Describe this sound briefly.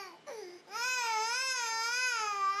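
Toddler crying in long wavering wails.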